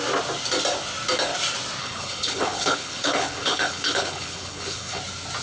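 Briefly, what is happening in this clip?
Pork in a soy-garlic marinade frying and sizzling in a stainless steel pot, with a cooking utensil scraping and clinking against the pot as it is stirred to brown the meat.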